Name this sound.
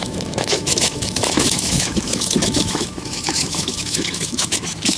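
firework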